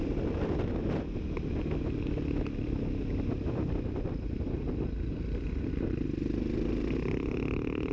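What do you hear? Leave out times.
Supermoto motorcycle engine running under way. Its pitch climbs and drops back several times as it accelerates through the gears, over a steady rush of wind noise.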